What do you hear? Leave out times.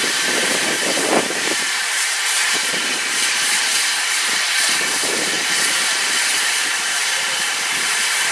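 LNER Q6 0-8-0 steam locomotive No. 63395 standing with steam hissing steadily.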